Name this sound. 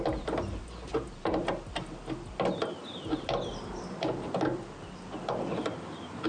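hand tool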